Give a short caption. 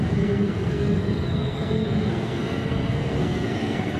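Class 350 Desiro electric multiple unit moving away along the platform.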